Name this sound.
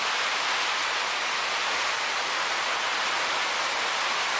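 rain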